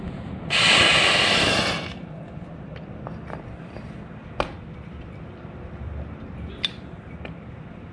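Hot cast metal ingot hissing with steam for about a second as it meets ice and meltwater, starting about half a second in. A couple of sharp ticks follow later.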